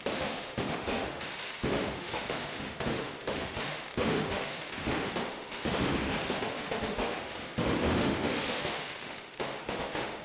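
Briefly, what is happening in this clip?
Fireworks bursting overhead in a rapid, continuous barrage of bangs and crackles.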